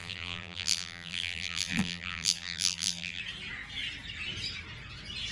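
Cockatiels in an aviary chirping and squawking, many short calls overlapping, with a single knock about two seconds in.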